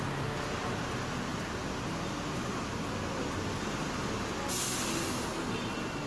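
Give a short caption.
Street traffic at a bus stop as an electric city bus pulls in alongside.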